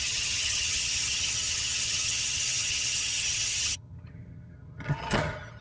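Instant Pot electric pressure cooker venting through its steam release valve: a loud, steady hiss of steam for about four seconds that cuts off suddenly. This is the quick release of pressure after 15 minutes of pressure cooking. A short clunk follows near the end.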